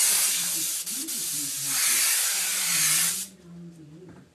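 Airbrush spraying: a steady hiss of compressed air that eases for a moment about one and a half seconds in, then cuts off sharply about three seconds in.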